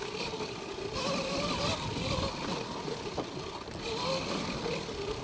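Sur-Ron electric dirt bike's motor whining, its pitch wavering up and down with the throttle, over the rough rumble and knocks of the bike riding a bumpy dirt trail.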